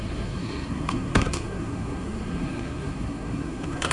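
Computer keyboard being typed on: a few short key clicks about one and a half seconds in, over a steady low hum.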